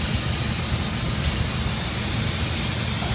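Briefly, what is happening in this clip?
Compressed-air spray gun hissing steadily as it sprays activator onto hydrographic film floating on the water of a dip tank.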